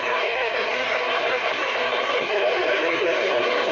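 KitchenAid Ultra Power stand mixer running steadily on low speed, its whisk beating heavy cream in a stainless steel bowl: a constant motor whir.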